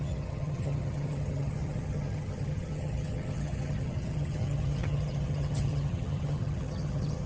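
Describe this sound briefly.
Diesel engine of a standing passenger train idling with a steady low drone that does not rise or fall.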